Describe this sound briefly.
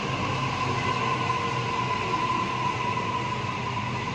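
Electric suburban passenger train running at a station platform.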